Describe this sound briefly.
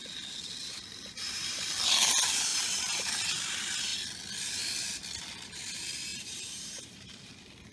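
Wltoys K989 mini RC car running on asphalt: a thin, high hiss of its small electric motor, gears and tyres.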